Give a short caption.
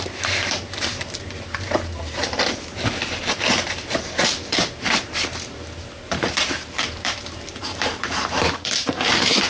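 A small blade slitting the clear packing tape on a cardboard box, a run of sharp scrapes and clicks.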